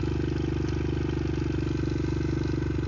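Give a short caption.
Dirt bike engine running steadily in first gear, its rear wheel spinning free on a crate.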